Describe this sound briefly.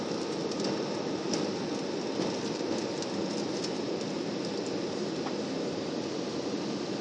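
Steady cabin noise inside a jet airliner on its night approach to landing: the rush of air and the turbofan engines, with a steady low hum running under it.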